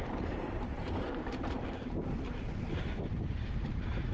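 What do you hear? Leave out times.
Wind buffeting the microphone over a steady low rumble.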